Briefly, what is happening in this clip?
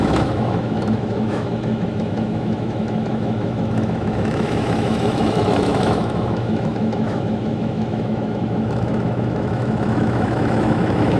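Drill motor running steadily with a Forstner bit boring out the waste from dovetail sockets in wood.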